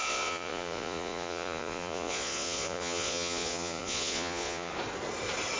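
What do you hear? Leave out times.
Loaded coal hopper wagons rolling slowly along the track, a steady rumble of wheels on rail broken by short, scattered squeals and hisses from the wheels.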